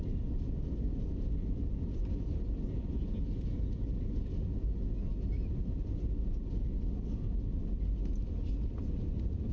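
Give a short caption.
Loud, steady low rumble inside the cabin of an Airbus A320-family jet airliner rolling along the runway: the jet engines running and the wheels rumbling over the runway surface.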